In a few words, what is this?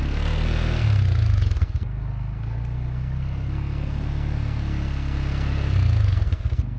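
ATV engine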